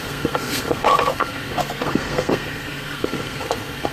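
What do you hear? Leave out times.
Small clicks, taps and light scrapes of fingers handling a clear plastic baseball display cube, working at its lid.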